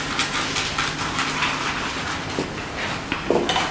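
A garlic clove rubbed over crisp, heavily toasted bread: a quick, uneven scratching that grates like a file.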